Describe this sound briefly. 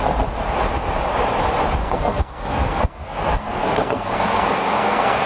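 Loud rush of wind and road noise from a moving car, with the camera at an open side window.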